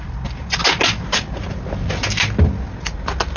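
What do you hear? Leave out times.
Pieces of cardboard and a roll of duct tape being handled and set down on a workbench: scattered clicks, taps and knocks.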